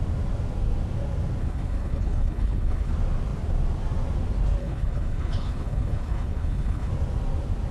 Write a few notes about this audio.
friday evening, sea gulls, flies ...